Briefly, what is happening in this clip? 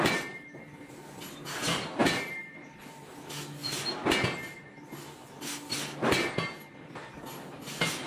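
Heavy forging ram driving a bowl-shaped punch down into a steel billet.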